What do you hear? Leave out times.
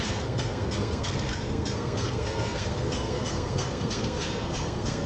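Machinery running with a steady, loud clatter of rapid irregular clicks and knocks.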